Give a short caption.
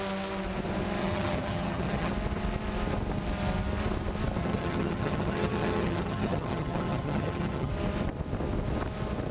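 DJI Phantom quadcopter's motors and propellers in flight, a steady multi-toned hum that wavers slightly as the motor speeds shift, picked up by the GoPro camera it carries.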